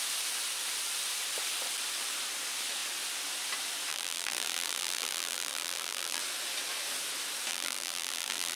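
Wet diced potatoes frying in oil on a Blackstone flat-top griddle heated on high, giving a loud, steady sizzle. The water still on the freshly drained potatoes hitting the hot oil makes the hiss of steam.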